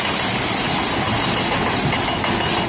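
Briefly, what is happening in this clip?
Diesel engines of Doosan crawler excavators running, with a hydraulic breaker on one machine hammering into rock in a fast, steady pounding.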